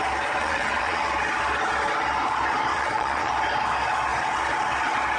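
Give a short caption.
Old Belarus tractor diesel engine running steadily under load, driving a flour mill through belts and pulleys. A loud, continuous mechanical clatter of engine, belts and mill, with a fast, even low pulsing from the engine.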